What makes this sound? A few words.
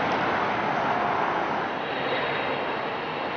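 jet airliner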